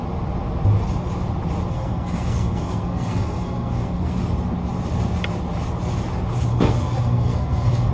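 Small quarter-inch-nap paint roller rolling paint onto a wooden door panel: soft repeated swishing strokes over a steady low hum, with one sharp click a little before the end.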